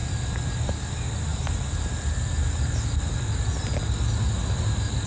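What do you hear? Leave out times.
Rural outdoor ambience: a steady high-pitched insect drone over a low rumble, with a few short faint chirps and clicks.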